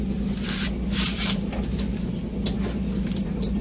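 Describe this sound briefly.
Scraping, rustling and light knocks as a prop is wedged against a car's brake pedal to hold it down, over a steady low hum.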